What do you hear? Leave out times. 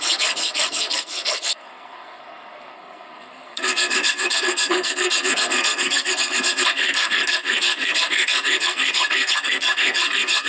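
Hand file stroked back and forth across a steel axe head clamped in a vise, a steady run of rasping strokes as the head is reshaped.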